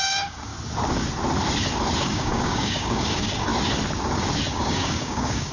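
Frecciargento high-speed train sounding one short horn blast as it comes in, then passing close at speed, the rush of air and wheels on rail beating about twice a second, cutting off as the last car goes by.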